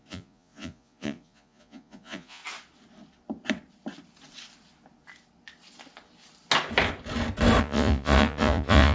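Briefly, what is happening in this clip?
Hand-tool work on the painted metal bucket of a vintage hand-crank ice cream maker.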